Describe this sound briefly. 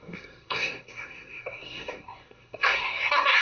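Toddler laughing in several bursts.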